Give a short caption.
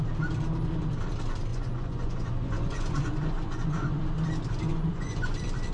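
Tractor engine running steadily while driving a 6-foot International rotary cutter (bush hog) through grass.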